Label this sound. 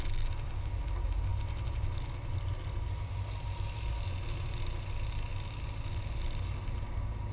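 car engine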